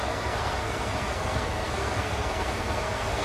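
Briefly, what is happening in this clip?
Claas Lexion 8700 combine harvester running steadily while cutting and threshing rice: a constant machine noise with a deep rumble and a steady hum.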